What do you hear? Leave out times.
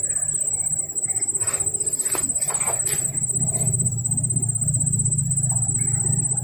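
Insects trilling: a high, steady, fast-pulsing buzz that goes on throughout, over a low rumble.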